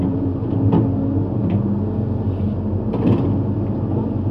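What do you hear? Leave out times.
Hyundai crawler excavator's diesel engine running steadily with its hydraulics working, broken by several sharp knocks and cracks.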